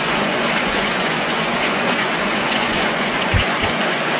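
Steady rushing, hiss-like noise with no clear pattern, like rain or running water, with a single low thump about three and a half seconds in.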